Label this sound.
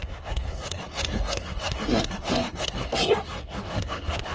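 hand saw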